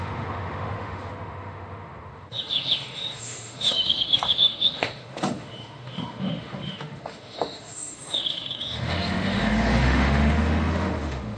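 Birds chirping in short runs, with a few sharp clicks, over a steady background hum; a low rumble swells and fades about nine seconds in.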